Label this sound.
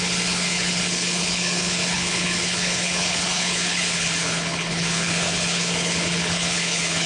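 sawmill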